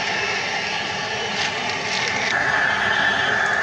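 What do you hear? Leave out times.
Chicken burger patties frying in a shallow pool of oil on a large flat griddle: a steady sizzle.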